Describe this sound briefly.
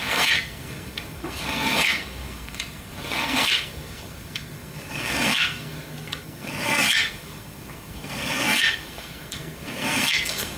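Small metal file being stroked across the metal fret wires of a guitar neck, dressing the frets.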